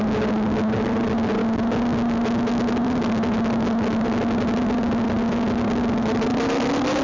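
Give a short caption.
Small FPV quadcopter's electric motors and propellers whining steadily, heard from the camera mounted on the drone.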